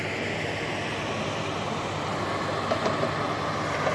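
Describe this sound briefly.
Diesel engine of heavy construction machinery running steadily, a low even hum under broad rumbling noise.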